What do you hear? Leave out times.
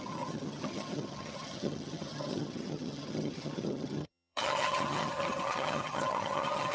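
Fowler BB1 class steam ploughing engine travelling along a road, its engine and gearing running with a steady high whine.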